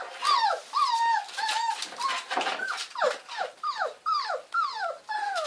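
Springer spaniel puppies whining, a rapid run of high calls that each slide down in pitch, about two a second. The whining is the puppies calling for their mother on the other side of the barrier.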